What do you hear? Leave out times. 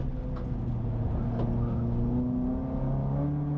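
Peugeot 206 S16's 2.0-litre 16-valve four-cylinder engine heard from inside the cabin under hard track driving.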